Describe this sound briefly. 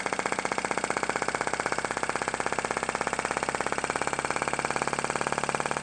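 PM Research Solar Engine #3, a small flame-eater (vacuum) engine, running steadily at speed with a fast, even clatter from its piston and valve. It is warmed up, with its flame set close to the sweet spot.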